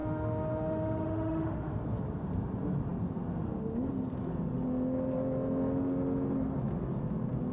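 Porsche GT3 RS flat-six engine running at fairly steady revs, its pitch changing in steps: it rises in a short glide about halfway through and drops again near the end.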